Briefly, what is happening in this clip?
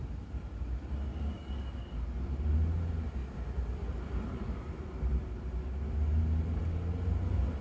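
Low rumble of road and traffic noise heard from inside a moving Ford Crown Victoria.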